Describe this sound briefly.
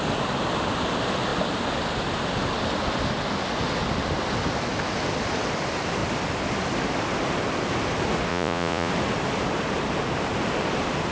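Whitewater rapids in an artificial slalom channel: a steady, loud rush of churning water.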